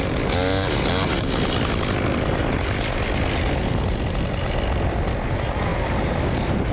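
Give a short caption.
Top-handle chainsaw cutting through a dead pine trunk: at high revs, its pitch dips and recovers as the chain bogs in the cut.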